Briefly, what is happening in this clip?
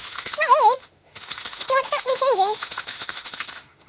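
Water sloshing inside a capped plastic baby bottle as it is shaken, in several bouts with short pauses between them.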